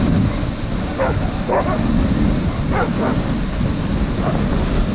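Running sled dogs giving a few short barks while pulling the sled, over a steady low rush of the sled moving over snow.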